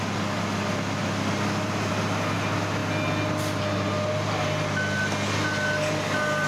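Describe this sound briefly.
Heavy diesel plant running steadily: a hydraulic excavator working a rock grab, its engine note shifting with the hydraulic load.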